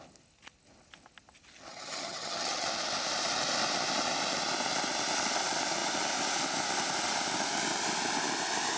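Ground fountain firework spraying sparks: a few sharp crackles, then about one and a half seconds in it surges into a loud, steady hissing rush that keeps up to the end.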